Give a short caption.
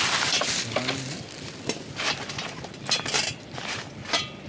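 Green vegetable pods tipped from a plastic bag onto a stainless steel plate and sorted by hand: irregular light clicks and taps of pods and fingers on the metal.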